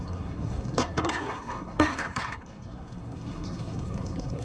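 Two sharp clanks of cookware about a second apart, each followed by a short clattering rattle, over a steady low hum.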